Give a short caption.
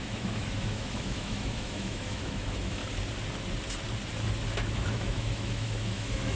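Rain on a moving car, with the low rumble of engine and tyres under it.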